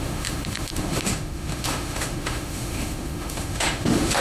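Several sharp light clicks and taps in the first second or so, then a louder rustling scrape about four seconds in as a bag is grabbed and lifted off a hardwood floor.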